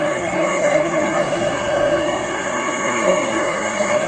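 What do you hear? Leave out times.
Tow truck's engine and winch running with a steady drone of several held tones while the car is winched up the snowy embankment.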